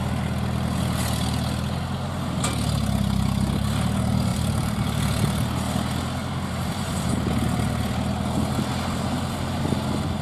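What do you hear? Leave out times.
Engine of a homemade crawler-track rotary tiller running steadily under load while it tills dry soil.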